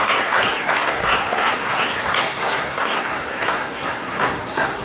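Audience applauding, with many overlapping claps that ease off near the end and stop.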